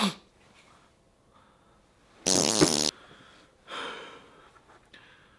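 A man's ragged breathing as he fights back tears: a short sharp breath near the start, a loud rasping, sob-like breath of under a second about two and a half seconds in, then a softer shaky breath.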